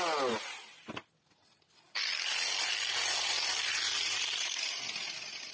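Handheld electric carving tool whining as it cuts wood, its pitch wavering under load, then switched off and winding down about half a second in. After a short gap, a steady hiss runs for about four seconds and fades away.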